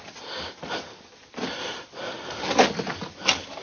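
A person breathing and shuffling over loose rubble inside a cramped rock tunnel, in uneven short bursts, with a sharper scrape about three and a half seconds in.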